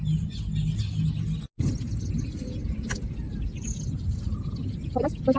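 Outdoor ambience: a steady low rumble, cut by a moment of dead silence just before one and a half seconds in. A faint click comes about two and a half seconds in, and a few short pitched calls sound near the end.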